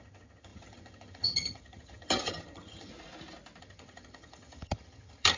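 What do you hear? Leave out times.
A series of sharp knocks and clinks of kitchenware being handled and set down on a table.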